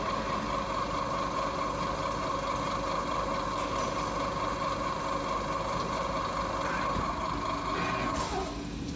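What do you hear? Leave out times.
Multi-spindle automatic drilling and tapping machine running, its spindle motors whining steadily with a mechanical rattle as the drills work on a ratchet spanner part.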